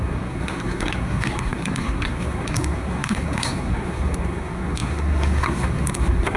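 Paper rustling and crinkling as fingers handle paper-doll cutouts and sheets, with scattered light ticks and one sharp tick a little before halfway.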